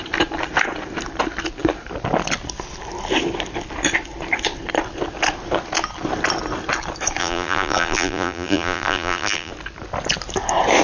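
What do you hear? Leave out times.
A person chewing and biting pan-fried zucchini pancakes, with frequent sharp crunchy bites and clicks of the mouth.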